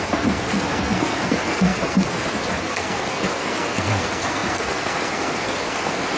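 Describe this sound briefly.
A steady, even, rain-like hiss.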